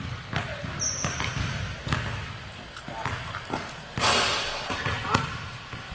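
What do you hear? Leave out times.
A basketball being dribbled on a hardwood gym floor, repeated bounces echoing in a large gym, with occasional brief high sneaker squeaks on the court.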